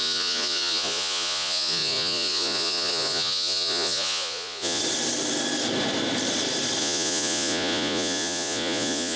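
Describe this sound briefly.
Stainless steel exhaust tailpipe being ground on a belt sander, a steady metal-on-abrasive grinding hiss with flickering high-pitched scraping as the pipe end is pressed to the belt.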